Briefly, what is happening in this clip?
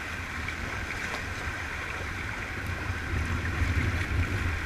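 Shallow river water rushing steadily over stones around an inflatable raft.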